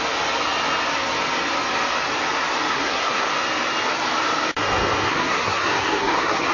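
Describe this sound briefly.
Hair dryer blowing steadily, a continuous airy rush with no pauses.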